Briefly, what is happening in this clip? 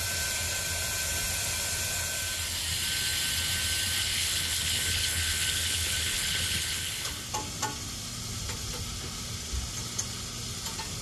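Steam hissing loudly on a narrow-gauge steam locomotive's footplate.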